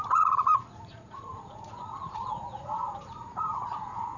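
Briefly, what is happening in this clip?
Zebra dove (perkutut) cooing.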